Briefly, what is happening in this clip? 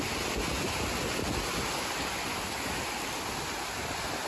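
Small waves washing up a sandy beach in shallow surf.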